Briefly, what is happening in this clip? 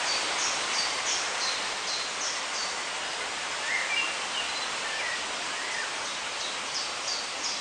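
Small songbirds singing in woodland over a steady background hiss.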